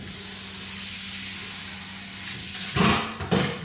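A steady hiss lasting about three seconds, then several sharp, loud knocks.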